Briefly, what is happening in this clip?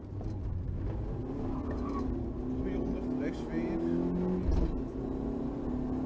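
Rally car engine heard from inside the cockpit, driven hard. The revs climb and drop back several times as it goes up and down the gears, with a few sharp knocks along the way.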